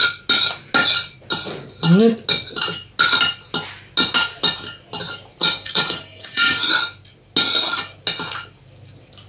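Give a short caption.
Metal spoon and fork clinking and scraping against a ceramic plate.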